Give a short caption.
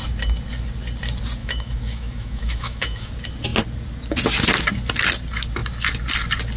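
Bamboo knitting needles ticking softly as stitches are knit.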